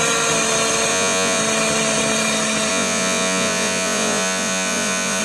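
BlendJet portable blender running steadily as it mixes oat milk and protein powder, liquid only with no ice yet: an even motor whine with a steady hum over a whirring hiss.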